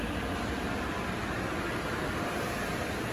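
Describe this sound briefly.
Automatic car wash tunnel equipment running with a loud, steady rushing noise.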